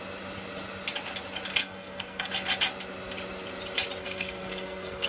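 Light metal clicks and taps as the air-cooled VW cooling fan and its hub parts are handled and turned on the bench, over a steady low hum.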